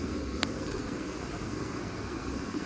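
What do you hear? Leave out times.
Steady background hum and hiss, even throughout.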